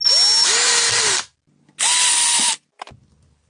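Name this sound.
drill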